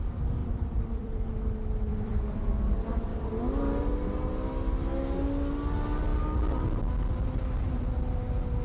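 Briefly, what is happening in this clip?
Ferrari 458 Spider's naturally aspirated V8 accelerating hard several times, its note rising and stepping down with each quick upshift, in about four bursts. A steady low wind rumble from open-top driving runs underneath.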